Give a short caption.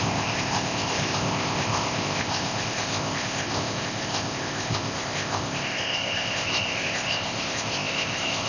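FHS-1050 sheet-fed hot and cold laminating machine running in production, a steady mechanical din from its feeder, rollers and delivery conveyor.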